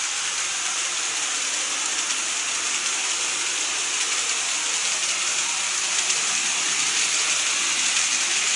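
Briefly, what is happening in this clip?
KATO N-scale model train running on the track: a steady rushing hiss of wheels on rails and the motor.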